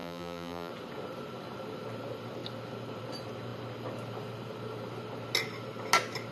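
Kitchen knife clinking twice against a ceramic plate near the end, the second clink louder, over a steady background hum.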